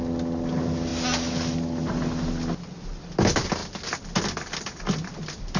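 A steady hum that cuts off abruptly about two and a half seconds in, followed by one sharp knock and scattered light clicks and taps.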